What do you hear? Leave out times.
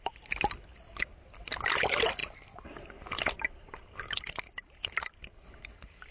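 Sea water sloshing and slapping against a bobbing camera at the surface, the camera dipping in and out of the water: irregular splashes.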